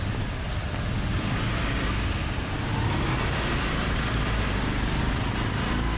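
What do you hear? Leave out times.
Motorbike engine running steadily while riding along a street, with road and wind noise.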